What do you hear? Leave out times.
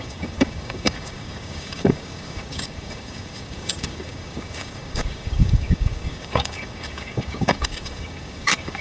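Scattered sharp clicks and light knocks of hands handling parts in a Yamaha Rhino UTV's engine bay.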